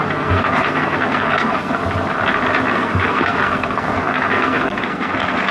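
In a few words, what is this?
concrete mixer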